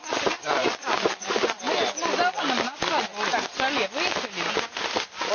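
Indistinct chatter of several people talking, cut by a sharp, regular clicking about three times a second that stops near the end.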